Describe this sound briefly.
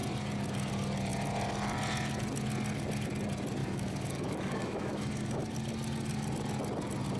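Holden VK Commodore V8 held at high revs through a sustained burnout, its rear tyres spinning and smoking on the pad. The engine note wavers up and down as the throttle is worked, over a steady rush of tyre noise.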